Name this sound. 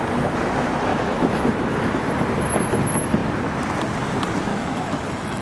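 traffic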